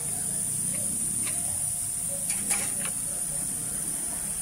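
A few scattered light clicks and taps from hands working around a car's front brake caliper, over a steady low hum and a faint high whine.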